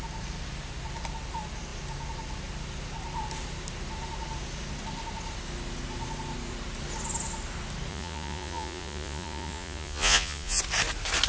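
A bird repeating one short note over and over, a little under two a second, over a steady low outdoor rumble; the calling stops a little before the end. Near the end comes a brief, louder scuffle of rustling as the macaque moves suddenly.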